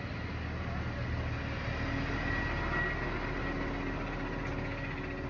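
A vehicle engine running nearby, growing a little louder about one and a half to two and a half seconds in and easing off toward the end.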